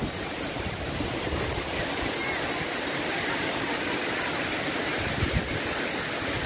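Waterfall plunging into a rock pool, a steady rushing of water. A brief low bump comes about five seconds in.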